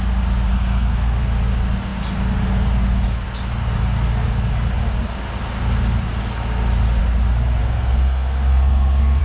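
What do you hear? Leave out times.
City street traffic.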